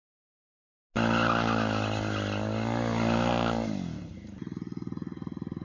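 Motorcycle engine starting abruptly about half a second in, held at high revs, then falling back around three and a half seconds in. It gives way to a motorcycle running at low revs with a rapid, even pulsing.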